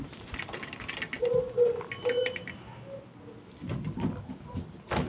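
Dry beans being tipped from a plastic colander into a clay pot of water: scattered clicks and rattles, with a sharper knock near the end. A few short low tones sound in between.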